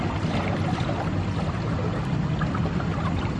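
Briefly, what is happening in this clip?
Fast water rushing steadily through a stone-walled concrete irrigation channel.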